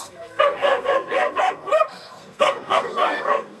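A dog barking in two quick runs of short barks, with people talking over it.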